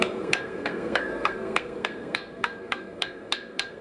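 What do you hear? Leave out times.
Hand hammer forging red-hot wrought iron on an anvil.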